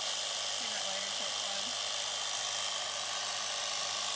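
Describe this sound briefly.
Handheld 12-volt car vacuum running as an air compressor, its small electric motor buzzing steadily as it pumps air through a hose into an exercise ball.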